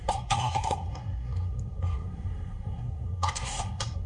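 A few short, light clicks and scrapes of a metal measuring teaspoon against a baking powder can as the powder is scooped and levelled, over a steady low hum.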